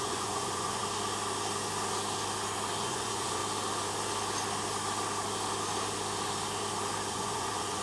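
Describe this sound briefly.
Truck-mounted borewell drilling rig running steadily, a constant machine drone.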